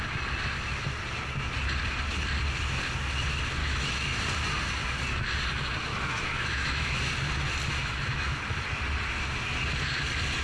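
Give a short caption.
Wind rumbling over the microphone of a camera on a moving bicycle, with cars driving past close by in the next lane.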